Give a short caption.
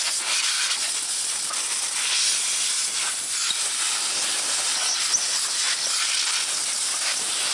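Compressed-air blow gun hissing as it blows gasoline and loosened grime off a soaked small-engine cylinder block.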